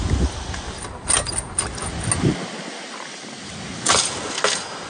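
Wire-mesh metal cot clanking and rattling as it is handled and set down: several sharp knocks, the loudest about four seconds in.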